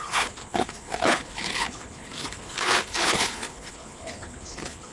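Woven tape (niwar) rustling and scraping as it is pulled off its roll and drawn through the woven webbing of a charpai, in several soft, irregular swishes. The longest comes about three seconds in, and it quietens after that.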